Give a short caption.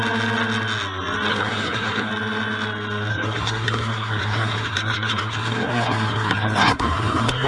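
Talon Tricopter's three 900 KV brushless motors and propellers running with a steady hum, the pitch dipping and recovering a few times as the throttle changes.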